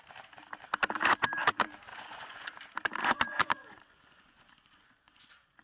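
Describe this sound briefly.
Airsoft gun noise.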